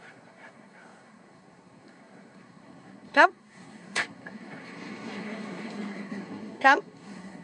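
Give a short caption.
A vehicle passing on a nearby road.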